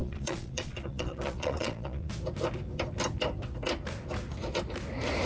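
Irregular metallic clicks and clinks of hand tools and hardware as a rear exhaust hanger bracket is fitted and its 13 mm bolt is started, over a low steady hum.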